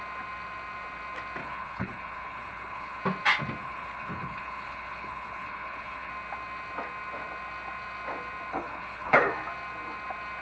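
Steady electrical whine and hum from a chimney inspection camera rig, broken by scattered knocks and scrapes as the camera is lowered down a brick flue. A sharp knock comes about three seconds in, and the loudest one comes near the end.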